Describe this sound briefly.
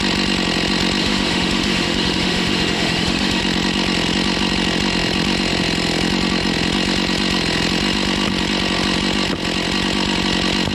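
Gas chainsaw running steadily.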